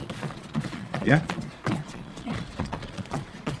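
Irregular light taps and knocks of feet and footballs on wooden decking as two boys roll and stop the balls with their soles.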